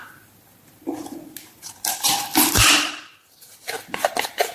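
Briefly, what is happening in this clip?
Clear slime squished and pressed by hand in a glass dish.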